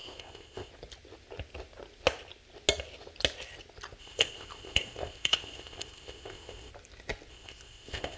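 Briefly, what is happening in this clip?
Close-miked chewing of a mouthful of Thai sesame chicken salad with leafy greens: wet crunching and smacking that goes on steadily.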